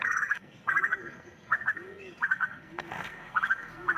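Birds calling: short runs of three to five quick, high chirps repeating about once a second, alternating with a lower call that rises and falls.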